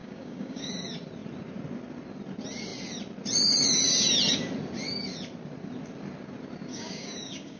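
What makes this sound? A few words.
bird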